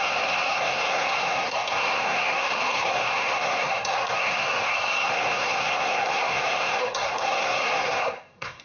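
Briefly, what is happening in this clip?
Anfim Haus electric coffee grinder running steadily as it grinds espresso beans into a portafilter, with a few brief clicks along the way.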